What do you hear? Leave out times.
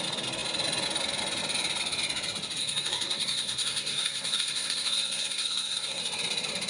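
Small gas-fired live-steam garden railway locomotive running with its train on 32 mm gauge track.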